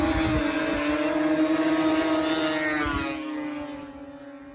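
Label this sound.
snowmobile engine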